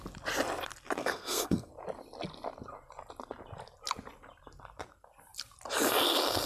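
Close-miked eating of pig trotters with rice: wet smacking, biting and crunching chews. A louder, longer noisy stretch comes about five and a half seconds in, followed by one sharp smack.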